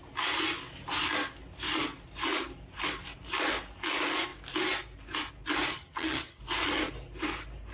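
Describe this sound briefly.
Crushed ice being bitten and chewed close to the microphone.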